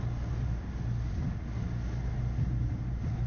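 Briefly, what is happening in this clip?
Boat engine running at a steady speed under way, a constant low hum with a rush of water and wind over it.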